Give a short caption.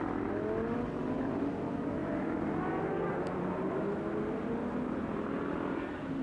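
Motorcycle engines accelerating along a winding road, their pitch climbing and dropping back again and again as they change gear, with more than one engine heard at once.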